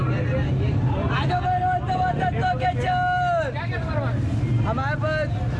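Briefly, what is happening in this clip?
Busy street-market ambience: overlapping voices talking and calling over a constant low rumble of motorcycle and car traffic.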